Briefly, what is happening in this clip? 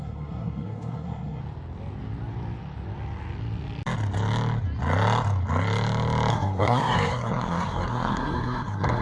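Off-road race trucks' engines running and revving, the pitch rising and falling.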